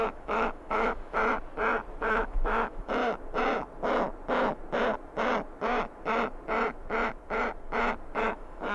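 Giant petrel chick begging for food: a rapid, even series of short calls, about three a second, fading away near the end.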